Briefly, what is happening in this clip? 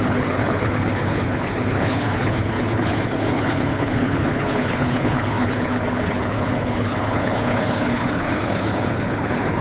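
Several diesel-electric freight locomotives working together run steadily past at close range, hauling a double-stack container train, with wind on the microphone.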